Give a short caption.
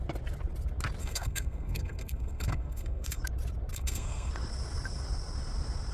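Sharp clicks and clinks of small parts and tools being handled.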